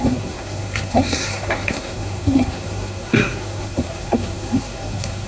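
Close-up eating sounds: soft chewing and wet mouth clicks on glass noodles, with scattered small clicks and taps of chopsticks and a spoon in a ceramic bowl, the sharpest about three and a half seconds in.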